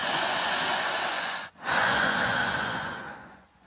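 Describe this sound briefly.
A woman breathing slowly and deeply into a handheld microphone held at her mouth.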